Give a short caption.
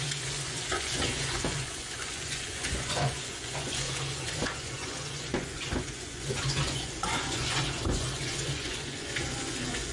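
Chickpeas and potato cubes sizzling in oil in a frying pan while a metal spatula stirs them, with frequent scrapes and clicks against the pan, over a steady low hum.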